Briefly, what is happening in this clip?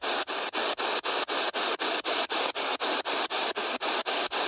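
P-SB7 spirit box sweeping through radio stations.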